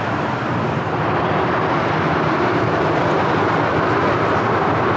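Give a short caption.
Jet airliner engines running as the planes land and taxi: a steady rushing noise that swells and eases.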